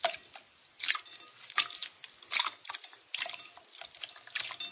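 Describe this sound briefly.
Hands squishing, poking and pressing clear jelly slime, giving quick, irregular wet clicks and pops.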